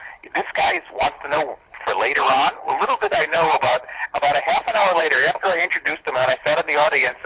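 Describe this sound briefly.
Speech only: men talking in a radio interview.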